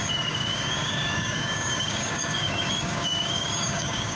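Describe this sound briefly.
Heavy construction machinery running steadily.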